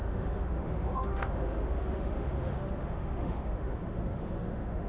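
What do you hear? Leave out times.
A steady, low machine hum with no pauses.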